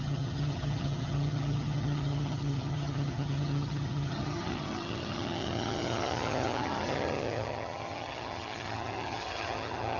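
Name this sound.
drag race cars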